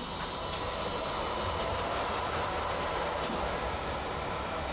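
Tram running along its track, heard from inside the car: a steady rumble of wheels on rails with faint steady whining tones, swelling a little in loudness around the middle.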